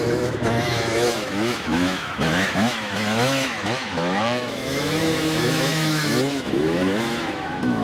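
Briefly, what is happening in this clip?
Several dirt-bike engines revving, overlapping, their pitch rising with each burst of throttle and falling as it is released, at times held steady at high revs.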